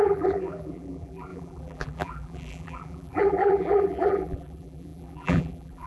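An animal calling in three bursts of quick, pitched calls, near the start, in the middle and near the end, with a few sharp clicks between them.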